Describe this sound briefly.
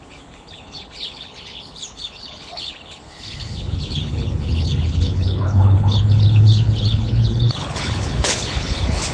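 A few short, high peeps from ducklings over a low, steady background rumble.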